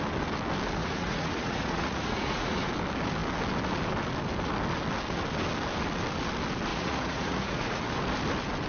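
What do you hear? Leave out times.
Strong wind buffeting the microphone over the rush of a choppy sea, loud and steady.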